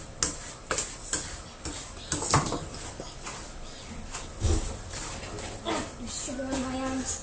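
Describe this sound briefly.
A wooden spatula stirs and scrapes brown sugar melting in a frying pan, with irregular clicks and scrapes against the pan under a steady high hiss.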